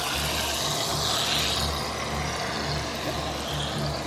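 Reddi-wip aerosol whipped-cream can spraying: a loud, steady hiss that starts suddenly as the nozzle is pressed and cream is squirted into a pie crust.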